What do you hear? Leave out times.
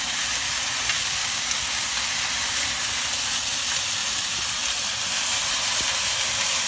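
French fries deep-frying in a large pot of bubbling oil, with beef patties and onions frying in a pan beside them: a steady, even sizzle.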